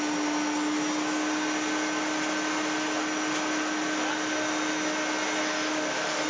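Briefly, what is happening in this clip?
Vacuum cleaner running steadily: an even rush of air with a constant motor hum.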